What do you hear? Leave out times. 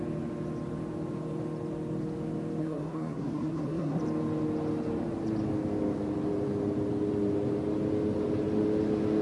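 Claas Jaguar 850 forage harvester running steadily while chopping maize, a continuous engine hum with several held tones.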